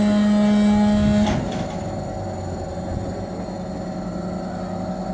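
Steady machinery hum with a strong low tone, which cuts off sharply about one and a half seconds in, leaving a softer, lower hum.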